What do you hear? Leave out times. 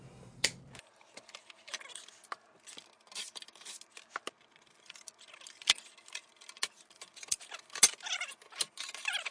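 Irregular light metallic clinks, clicks and knocks as an old bathroom exhaust fan's sheet-metal housing is worked loose with a hand tool.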